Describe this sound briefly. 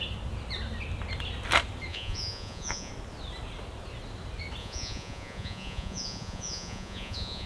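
Songbirds chirping outdoors.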